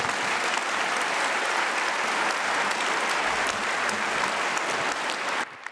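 Large audience applauding: dense, steady clapping from many hands that drops away sharply near the end, leaving a few scattered claps.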